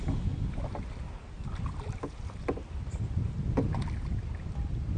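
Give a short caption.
Wind rumbling on the camera microphone, with several sharp knocks of rod and landing-net gear against the boat, while a hooked fish splashes at the surface beside the boat as it is brought to the net.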